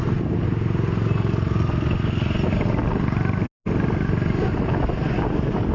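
A column of small commuter motorcycles riding together, their engines running steadily up close. The sound cuts out for a moment about three and a half seconds in.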